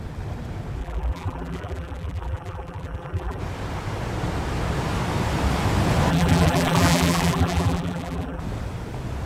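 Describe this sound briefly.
Ocean surf breaking on a sandy beach.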